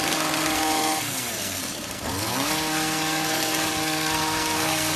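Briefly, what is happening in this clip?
Stihl gas long-reach hedge trimmer engine running steadily at high revs.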